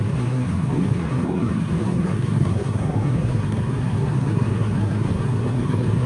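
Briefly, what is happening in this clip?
Motor vehicle engine running steadily with road noise, heard from on board while riding along.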